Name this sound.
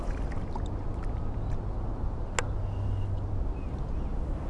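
fishing reel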